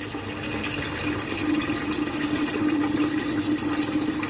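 Tap water running and filling a bowl as dried fish is rinsed to wash out its sand, with a steady hum under the water.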